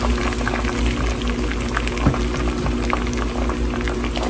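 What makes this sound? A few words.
frying eggs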